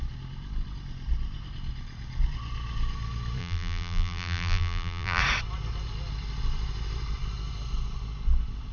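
A motorcycle engine idling under a steady low wind rumble on the microphone, with two short rushing noises about four and a half and five and a half seconds in.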